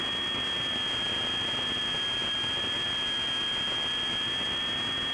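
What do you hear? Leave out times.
Bixler II model plane's electric pusher motor and propeller heard from the onboard camera, running steadily with a loud rush of air.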